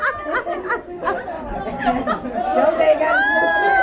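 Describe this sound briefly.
Several people talking, laughing and calling out over one another.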